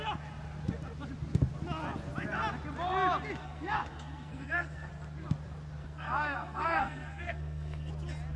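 Footballers shouting and calling to each other on the pitch during a match: several voices in short, rising-and-falling cries, with a few sharp thuds, the loudest about one and a half seconds in, over a steady low hum.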